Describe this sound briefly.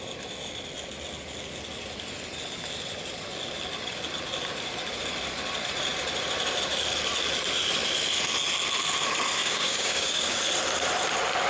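A G scale live-steam locomotive and its wagons running along garden railway track, growing steadily louder as the train approaches and passes close by.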